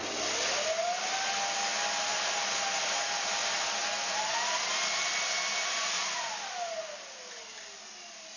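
Electric blower switched on suddenly, forcing air through a small air turbine model in a tube. A loud rush of air carries a whine that climbs quickly, holds, and rises again about halfway through. Late on the airflow drops away and the whine glides down as it spins down.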